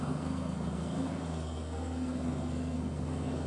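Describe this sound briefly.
Truck's diesel engine running with a steady low drone.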